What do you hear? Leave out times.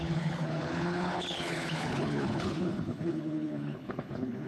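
Skoda Fabia Rally2 cars' turbocharged four-cylinder engines driven hard past, one car after another, the pitch climbing through each gear and dropping at every shift. Tyre noise on wet tarmac sits under the engine.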